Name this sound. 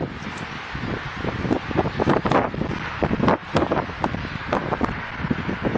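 wind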